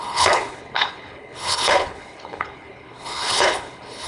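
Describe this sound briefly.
Santoku knife slicing a raw carrot into rounds on a bamboo cutting board.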